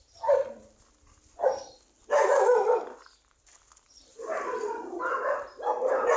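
Dogs barking: single barks about a second apart at first, then a louder run of barking, and a dense, overlapping stretch of barking over the last couple of seconds.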